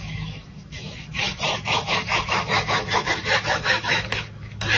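The tip of a liquid glue bottle rubbed back and forth across the back of a piece of paper, spreading glue in quick, quiet scraping strokes, about four or five a second for about three seconds. A brief louder scrape comes near the end.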